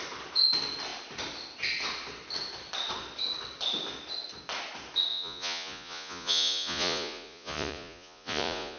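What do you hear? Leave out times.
Soccer balls being juggled and kicked on a wooden floor.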